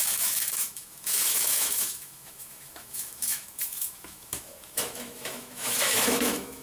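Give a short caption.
Close-up eating sounds.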